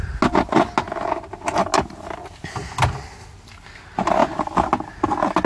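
Light metallic clicks and rattles as a removed truck door lock cylinder and its metal retaining clip are handled and set down in a plastic parts tray. The clicks are scattered, go quiet for a moment, then come as a cluster near the end.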